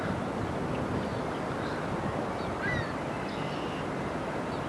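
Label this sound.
outdoor ambience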